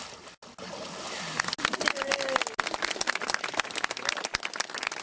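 A splash of lake water as a person is plunged under for baptism by immersion, then a small crowd clapping, many sharp claps over the last few seconds.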